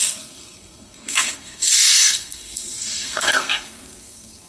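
Powdered kombucha tea poured from a stick pack onto ice in a glass, and a plastic bottle of sparkling water being twisted open. The loudest sound is a sharp hiss of escaping gas about two seconds in, and a shorter fizzing sound follows about a second later.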